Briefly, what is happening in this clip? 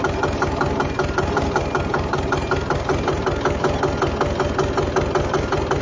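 Zetor 25 K tractor's two-cylinder diesel engine idling with slow, even beats.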